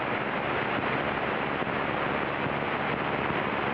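Steady in-flight cabin drone of a Cessna 172N's piston engine and propeller, mixed with the rush of airflow, with no change in power.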